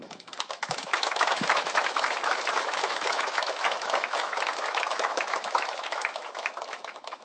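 Audience applauding, many hands clapping at once; it picks up about half a second in and thins out toward the end.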